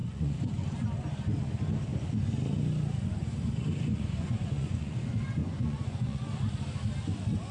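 Small motorcycles passing close one after another, their engines running with a steady low rumble, amid people's voices.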